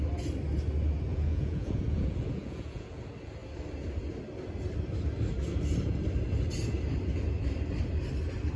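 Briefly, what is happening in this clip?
A slow freight train of autorack cars rolling past with a continuous low rumble of steel wheels on rail.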